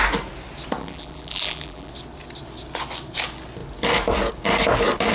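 Kitchen knife chopping an onion on a wooden cutting board: a few separate cuts, then quicker strokes in the last second and a half.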